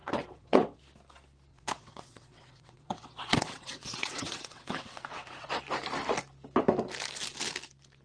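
Plastic packaging crinkling and rustling in bursts as the power station's AC charging brick is unwrapped, with a sharp knock about half a second in.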